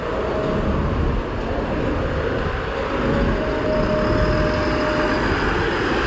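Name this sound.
bus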